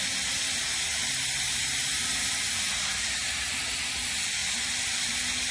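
Steady hiss of a fine water mist spraying.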